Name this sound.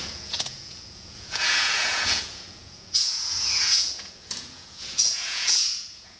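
air nozzle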